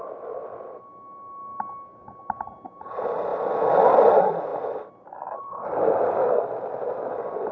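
Electric motor and gearbox of an RC monster truck whirring in three bursts of throttle, the loudest about four seconds in, with the wheels spinning on loose dirt. A thin steady whine carries on between the bursts.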